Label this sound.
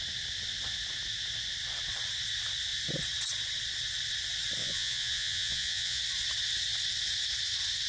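insects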